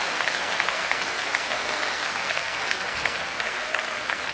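Audience applauding steadily, a dense round of many hands clapping.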